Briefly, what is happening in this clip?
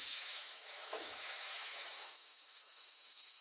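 Compressed-air spray gun spraying furniture varnish.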